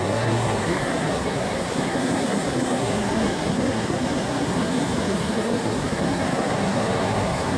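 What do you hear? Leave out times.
Electric multiple unit passenger train drawing slowly into the platform, its rumble growing louder, with a steady low hum and a faint falling whine as it slows.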